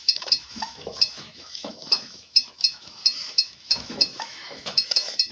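Typing on a phone's touchscreen keyboard: quick, irregular clicky taps, several a second, coming in short runs with brief pauses.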